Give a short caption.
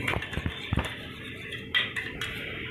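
A spoon scraping and tapping against a small bowl as set curd is scooped out.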